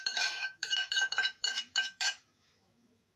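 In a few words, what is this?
spoon on pan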